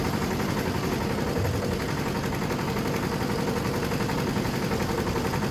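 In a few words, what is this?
tractor engine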